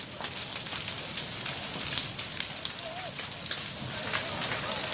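Wooden beach cabins burning: the fire's steady hiss with many sharp, irregular crackles and pops as the timber burns.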